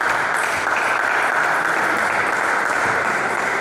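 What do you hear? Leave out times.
A small group of spectators clapping.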